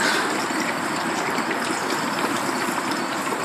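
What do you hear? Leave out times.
Gasoline pouring in a steady trickle from a gas can into a tractor's fuel tank, which is guzzling it down.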